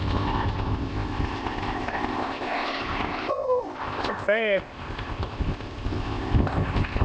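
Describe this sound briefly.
Wind buffeting the microphone while a mountain bike's tyres roll over a gravel dirt road.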